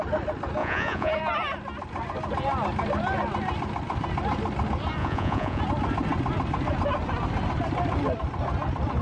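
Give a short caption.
Single-cylinder diesel engine of a two-wheel walking tractor chugging steadily under way, pulling a loaded trailer.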